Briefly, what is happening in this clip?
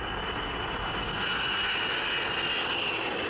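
Ilyushin Il-96 jetliner's four turbofan engines at takeoff power.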